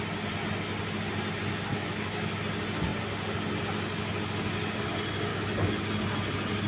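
Steady drone of a passenger ship's engines and machinery with an even low hum, heard on its enclosed vehicle deck, with a couple of faint knocks.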